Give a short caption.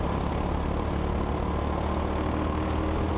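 200cc go-kart engine running under way, heard on board, its pitch rising and falling as the kart accelerates and lifts through the corners.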